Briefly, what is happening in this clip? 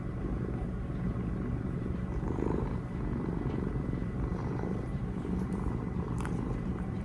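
Domestic tabby cat purring steadily while being scratched under the chin.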